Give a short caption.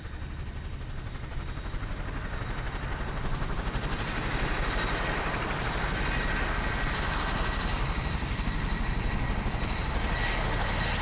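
Boeing CH-47 Chinook tandem-rotor helicopters running, with a heavy low rotor beat and the whine of their T55 turboshaft engines.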